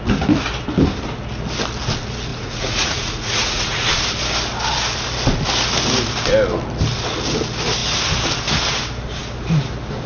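Plastic bag crinkling and rustling as a rack-mount amplifier is slid out of its bag and foam packing, with a few soft knocks of foam and chassis against the bench.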